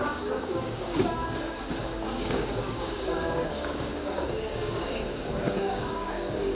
Galaxy Shopping Center, Szczecin, Poland
Galaxy Shopping Center
27 September 2010